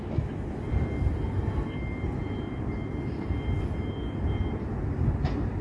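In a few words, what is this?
train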